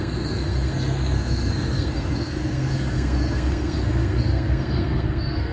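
A bird chirping over and over, short high falling notes about twice a second, over a steady low background hum.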